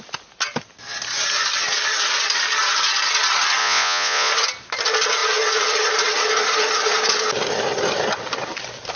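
Hand-cranked ice auger drilling through thick, wet river ice: a steady grinding scrape of the steel blades, cranked in two spells with a short break about four and a half seconds in. The drilling stops about seven and a half seconds in, followed by uneven knocks and scrapes as the auger comes out of the slushy hole.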